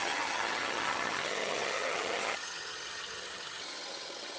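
Cordless drill/driver running steadily, driving long timber screws into a wooden beam and post, in a few back-to-back stretches that shift in level and cut off abruptly near the end.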